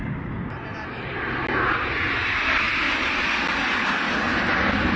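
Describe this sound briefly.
Jet engines of a formation of Aermacchi MB-339 jet trainers flying past overhead.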